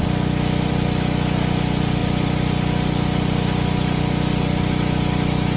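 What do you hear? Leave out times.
Pressure washer running steadily, its motor and pump sounding under the hiss of water spraying from an undercarriage-cleaner attachment.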